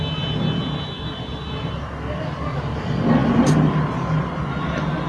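A steady low outdoor rumble, with a brief louder swell and a sharp click about three and a half seconds in.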